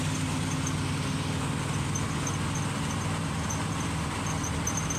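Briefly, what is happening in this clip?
The GMC 370 V8 in a 1958 Chevrolet 3600 truck running steadily as the truck drives along, heard from inside the cab with road and tyre noise.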